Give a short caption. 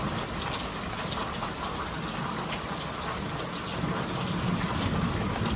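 Steady rain falling and pattering during a thunderstorm.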